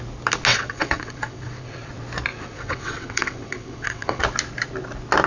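Plastic case of a Commodore 774D calculator being pried apart by hand: scattered clicks and small snaps as its hook latches are worked loose along the sides, the loudest about half a second in.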